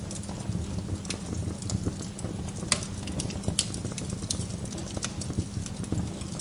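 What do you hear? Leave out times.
Wood fire crackling faintly.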